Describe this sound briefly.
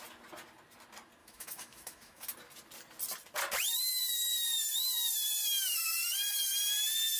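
Small high-speed cutoff grinder cutting sheet metal: clicks and scrapes of the metal being handled, a spell of hissing grinding noise.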